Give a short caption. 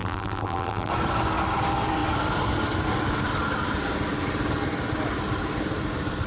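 An engine running steadily.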